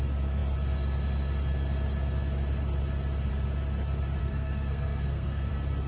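Helicopter running in flight: a loud, steady low drone with a few faint, steady high whines above it.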